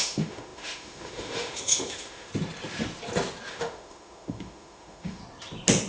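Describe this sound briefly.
Scattered light clicks and knocks of hand tools tightening a hose clamp onto a rubber sprayer hose.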